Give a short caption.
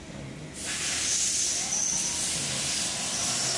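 Three-head CNC router being test-run.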